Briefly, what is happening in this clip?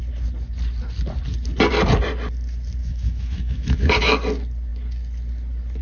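Serrated bread knife sawing back and forth through tangerine yanggaeng (whole tangerines set in white jelly) on a wooden cutting board. The rasping strokes come in four short spells, with a few light knocks in between.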